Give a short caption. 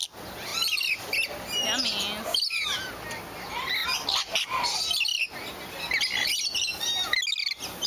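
A flock of lorikeets and lories calling all together, many short high chirps and squawks overlapping one after another.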